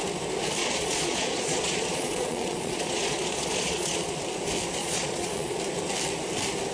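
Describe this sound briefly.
A large mass of honeybees shaken out of their hive onto a sheet, buzzing steadily.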